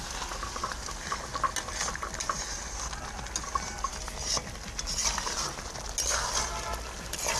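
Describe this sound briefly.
Spice paste sizzling in oil in a pan as it is fried down and stirred for a rohu fish curry.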